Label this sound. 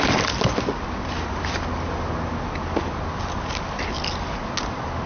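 stone rubble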